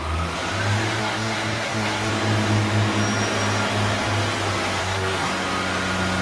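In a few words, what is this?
diesel train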